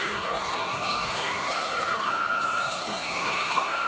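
Basketball game on an indoor court: sneakers squeaking on the hardwood again and again, the ball bouncing, and the crowd cheering.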